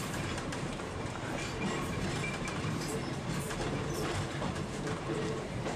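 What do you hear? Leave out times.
1911 Huntington Standard streetcar No. 665 running along the track, heard from the operator's platform: wheels clicking and clacking over the rails over a continuous rumble and rattle of the car.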